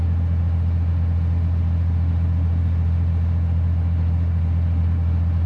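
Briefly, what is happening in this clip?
John Deere 3130 tractor's diesel engine running steadily while the tractor is driven, heard from the open, cabless driver's seat.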